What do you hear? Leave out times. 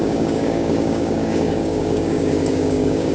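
Two-stroke chainsaw running steadily up in a coconut palm, held at an even speed without revving.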